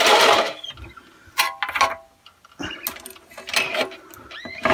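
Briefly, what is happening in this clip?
Suffolk Punch lawnmower's small four-stroke engine spun over by hand on its recoil pull-start with the spark plug out for a spark test, so it turns without firing.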